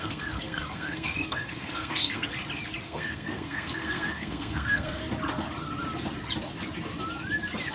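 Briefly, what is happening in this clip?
A small songbird giving many short chirps and quick twittering notes, scattered and irregular, with a few sharp clicks among them.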